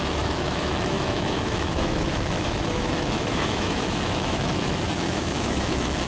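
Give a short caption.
Long March 2C rocket's first-stage engines at liftoff: loud, steady engine noise, deepest in the low end, as the rocket clears the pad and climbs.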